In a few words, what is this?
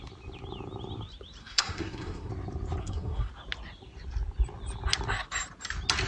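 civet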